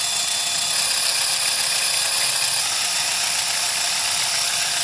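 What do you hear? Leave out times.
Small DC electric motor running steadily, driving a homemade miniature concrete pump, with a steady high-pitched whine.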